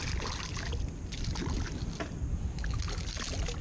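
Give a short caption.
Water splashing and lapping beside a kayak as a small hooked trout thrashes at the surface, over a low steady rumble.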